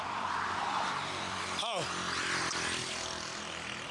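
A car driving past on the road: tyre and engine noise swells over the first second or so, then slowly fades, leaving a low engine hum. A short shout cuts in about two seconds in, and there is a single sharp click soon after.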